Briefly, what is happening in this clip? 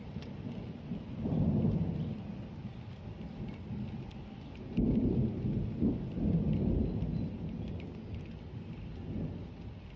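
Thunder rumbling over steady rain.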